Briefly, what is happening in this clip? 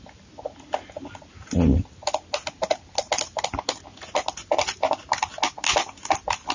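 Screwdriver driving a small screw through a plastic dustpan's handle socket into a broom handle.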